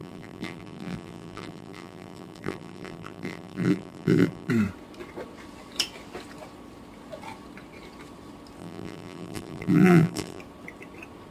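Two people chewing cheese-covered nacho chips, with small crunches and mouth clicks scattered throughout. A few short low vocal sounds come about three and a half to four and a half seconds in, and one louder one comes near the end.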